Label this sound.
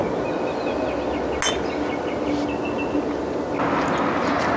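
golf club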